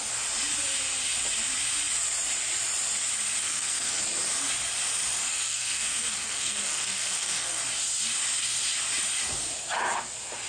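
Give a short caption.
Airbrush spraying paint with a steady hiss of air.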